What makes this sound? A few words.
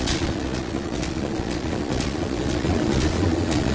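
diesel engine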